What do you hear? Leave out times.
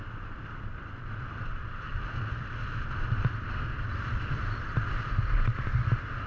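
Skis hissing and scraping over packed, groomed snow on a fast downhill run, mixed with wind rushing over the action camera's microphone; it grows steadily louder as speed builds.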